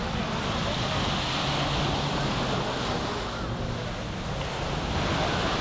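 Surf washing onto the beach, with wind buffeting the microphone and a low, steady drone underneath.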